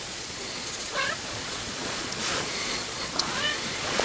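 Domestic cat giving two faint, short meows, one about a second in and another near the end.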